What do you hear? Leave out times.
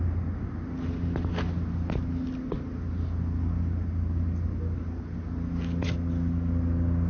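Sneaker footsteps tapping and scuffing on a concrete driveway in scattered, irregular steps, over a steady low motor hum.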